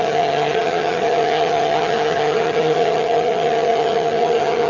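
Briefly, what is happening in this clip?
Electric pressure washer running with a steady motor hum and the hiss of its spray on the fins of a split-type air conditioner's indoor coil.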